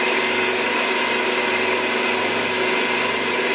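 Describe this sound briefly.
Drilling machine running steadily, a 4.5 mm cobalt drill bit cutting out old threads in a Hart Parr tractor carburettor part.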